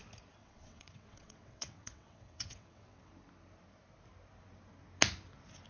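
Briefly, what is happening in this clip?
Plastic K'nex pieces clicking and rattling as they are handled and snapped together: faint scattered clicks, with one sharper snap late on.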